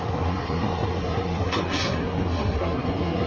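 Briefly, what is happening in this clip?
Cummins ISL9 diesel engine of a NABI 40-SFW transit bus, heard from on board over a steady low drone.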